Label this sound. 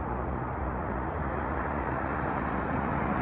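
engine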